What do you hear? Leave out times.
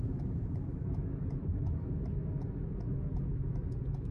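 In-cabin drive noise of a 2021 Ford Bronco Sport Big Bend: a steady low rumble of road and tyre noise mixed with the engine.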